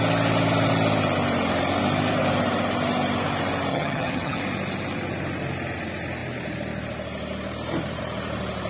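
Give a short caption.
Mahindra 275 DI Eco tractor's three-cylinder diesel engine working hard under load, pulling a trailer full of bricks through mud, its pitch rising and sagging as it strains.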